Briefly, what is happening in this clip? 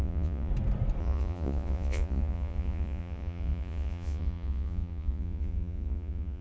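A car driving on a wet road, heard from inside the cabin: a steady low rumble of tyres and engine.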